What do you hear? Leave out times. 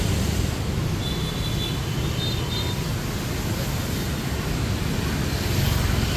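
Motor scooters passing amid steady city traffic noise, with a heavy low rumble.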